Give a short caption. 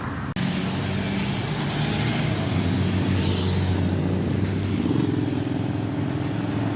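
Vintage electric tram running on street track, close by: a steady rumble of steel wheels on the rails with a traction-motor hum.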